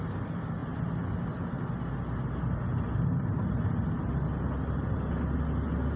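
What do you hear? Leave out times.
Steady road noise inside a moving car's cabin.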